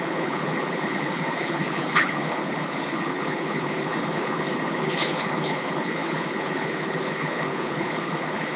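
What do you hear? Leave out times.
Scattered light clicks and taps of utensils and containers being handled at a kitchen counter during food preparation, spaced irregularly over a steady background hiss with a faint hum.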